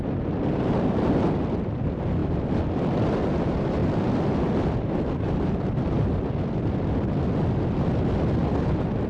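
Wind buffeting the microphone: a steady, loud rumbling hiss with no distinct events.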